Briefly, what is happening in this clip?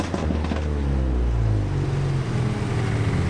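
High-performance car engines idling and revving hard as cars accelerate away, the pitch climbing and dropping back at each gear change.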